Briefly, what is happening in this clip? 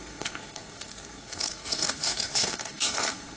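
A paper mailing envelope being handled and opened: scattered crisp paper rustles and snaps, in two clusters.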